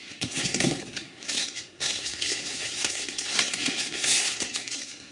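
Plastic bag crinkling and white foam packing inserts rubbing and knocking as they are handled and fitted into a cardboard box, in irregular rustles and small clicks.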